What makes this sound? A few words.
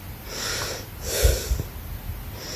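breathing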